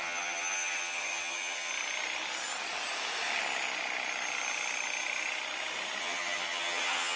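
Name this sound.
power tool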